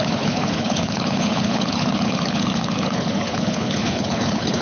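Several Harley-Davidson motorcycles idling together, their V-twin engines making a steady low running sound.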